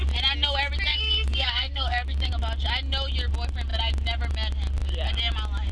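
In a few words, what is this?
car interior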